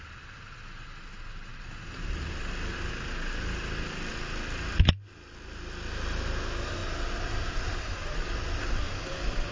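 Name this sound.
go-kart engine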